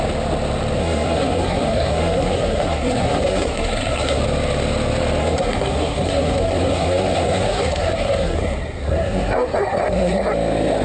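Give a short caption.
BMW F 800 GS parallel-twin engine running steadily under way on a gravel track, with road and wind noise.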